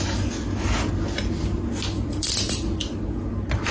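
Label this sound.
cardboard box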